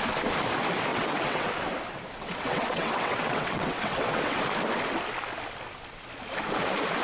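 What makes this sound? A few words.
ocean waves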